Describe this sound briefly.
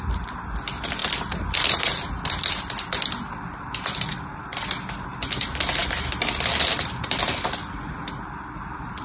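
Knife blade cutting into a bar of soap scored in a crosshatch, the small cubes snapping off in quick clicks and crackles.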